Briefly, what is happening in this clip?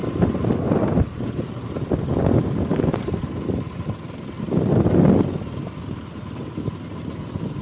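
Bajaj Pulsar NS200's single-cylinder engine running under way, heard from the bike itself along with road noise.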